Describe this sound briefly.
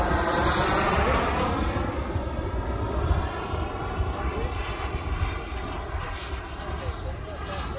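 Radio-controlled model airplane making a fast pass overhead.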